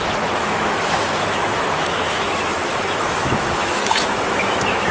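Shallow river water rushing steadily, with a short sharp click about three and a half seconds in.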